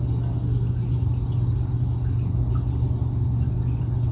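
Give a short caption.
Steady low hum.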